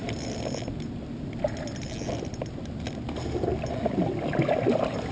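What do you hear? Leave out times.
Handling noise in a kayak: scattered knocks and rattles against the hull and fishing gear as a spinning rod and reel are worked.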